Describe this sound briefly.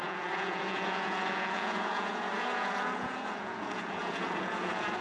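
A pack of tuner-class race cars racing around a short oval, their engines running together as one loud, unbroken sound.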